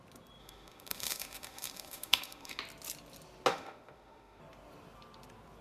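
Plastic handling noise from a HIFU handpiece and its clear plastic cartridge being handled and fitted together: a short stretch of rustling with a few sharp clicks, the loudest about three and a half seconds in.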